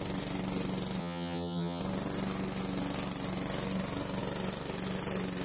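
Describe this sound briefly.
Hyundai HDM 510P petrol lawn mower engine running steadily while the mower is pushed across grass, an even engine tone with no change in speed.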